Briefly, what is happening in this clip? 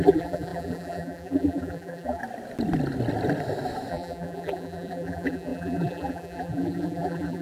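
Underwater scuba bubble sound.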